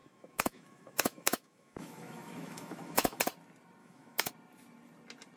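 Pneumatic nail gun firing about six sharp shots at uneven intervals, some in quick pairs, driving nails through small pine blocks into a wooden panel.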